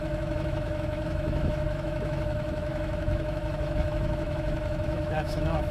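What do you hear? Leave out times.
Mariner outboard motor running steadily at trolling speed, a constant hum with a low rumble.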